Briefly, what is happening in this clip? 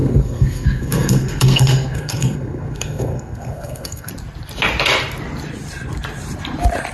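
A cat eating wet cat food chunks from a ceramic bowl: wet chewing with many small clicks and ticks.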